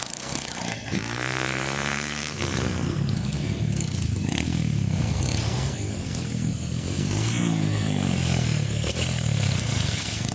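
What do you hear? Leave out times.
Old pickup truck's engine revving hard on a dirt track, its pitch climbing and dropping again and again as the driver accelerates and lifts off.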